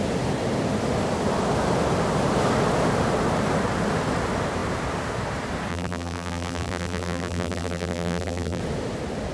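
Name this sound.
ambience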